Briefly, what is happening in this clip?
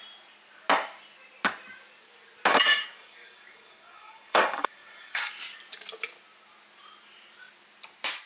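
Food and kitchenware set down one at a time on a marble countertop: about a dozen separate knocks and clinks.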